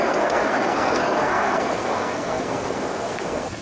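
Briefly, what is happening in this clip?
Large-scale (1:29) model passenger cars rolling past close by on garden-railway track, with a steady rumble of metal wheels on rail and sharp clicks as the wheels cross rail joints. The rumble fades as the train moves off.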